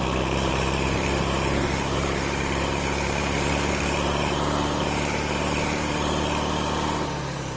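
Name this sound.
tractor engine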